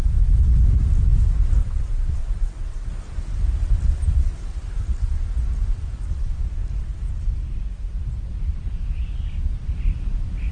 Ploskos, Konitsa, Greece - Ploskos Soundscape
This is a collage of sounds all recorded yesterday on an Olympus LS 14 as we walked from the Katfygio (Refuge Hut) to Ploskos at 2397m in the Tymfi range of mountains. There was a fair breeze and glorious sunshine. We made our way through the limestone pavements and rock rivers, sounding like crockery. We could hear Rock Pippits, Choughs (please correct me if wrong)and in the distance some chamois descending from the climbers peak (the real peak is inaccessible to all but the insane!